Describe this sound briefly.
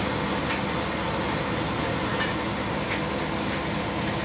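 Sawmill's stationary engine running steadily, driving the band saw line while no cut is being made, with a few scattered knocks.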